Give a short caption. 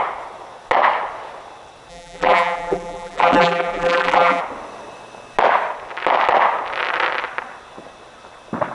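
Fireworks going off: about a dozen sharp bangs at irregular intervals, each trailing away.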